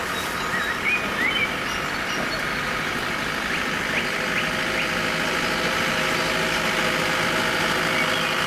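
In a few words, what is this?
jeep engine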